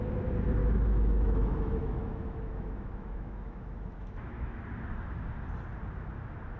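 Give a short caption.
Steady rush of a flowing creek.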